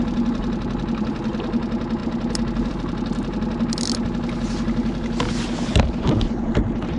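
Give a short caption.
Skiff's outboard motor idling steadily.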